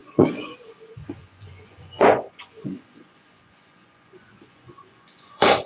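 Three sharp knocks, the second and third louder than the first, spaced about two and three and a half seconds apart.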